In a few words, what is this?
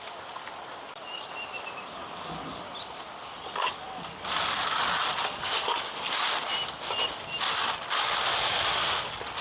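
handled greens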